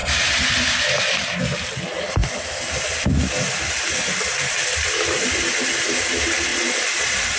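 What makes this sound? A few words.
water tap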